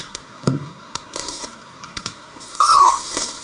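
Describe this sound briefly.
Rustling, crinkling and light knocks from a trading-card box and its cardboard packs being handled. There are two short squeaks that fall in pitch.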